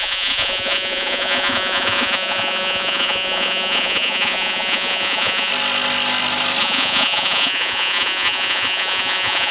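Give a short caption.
Corded jigsaw cutting through a sheet of Coosa composite board, running steadily at full speed.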